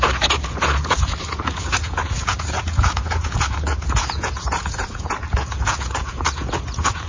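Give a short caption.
Footsteps on asphalt: a Cavalier King Charles Spaniel's booted paws pattering along with a walker's steps, making many small irregular clicks and scuffs. A steady low rumble lies underneath.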